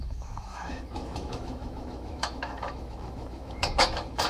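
A steel roof-rack leg bracket and its bolt being worked by hand: a few light metal clicks about a second in, then a cluster of sharper metal knocks near the end as the bolt is pushed through the bracket. A steady low rumble runs underneath.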